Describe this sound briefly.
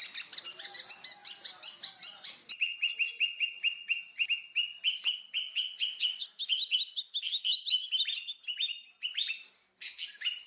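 Sooty-headed bulbul (kutilang) calling close up: long runs of rapid, short chattering notes in bursts with brief pauses.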